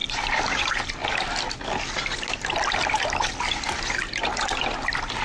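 Water swishing and trickling in a plastic bowl as it is stirred with a spatula to dissolve sugar in it, quietly, with a few light clicks.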